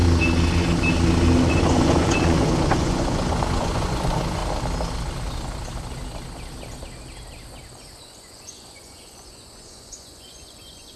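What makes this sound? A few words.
vehicle engine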